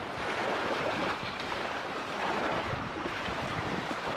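Wind on the microphone mixed with small waves washing on a sandy shoreline: a steady rushing noise that swells and eases.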